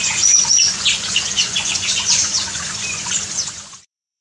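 Several birds chirping and calling over a trickle of running water, with two short high whistles under a second in; the sound fades and stops about four seconds in.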